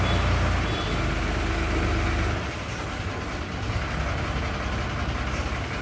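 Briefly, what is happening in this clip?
Crane engine running steadily under load as it pulls an electricity pole out of the ground.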